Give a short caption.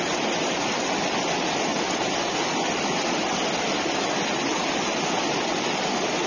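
Steady rushing of a small muddy stream flowing past the bank.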